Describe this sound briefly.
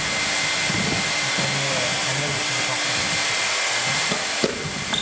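Loud, steady rushing noise, like air blowing across or rubbing on the microphone.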